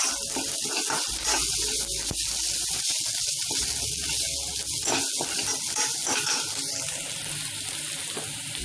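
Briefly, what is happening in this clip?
Sliced onions with curry leaves and ginger-garlic paste sizzling in hot oil in a kadhai, stirred with a slotted steel spatula that scrapes and taps against the pan in frequent short clicks. This is the sauté stage of a Maharashtrian tadka, frying the onion until it turns pink.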